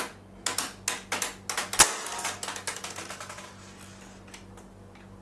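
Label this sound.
air revolver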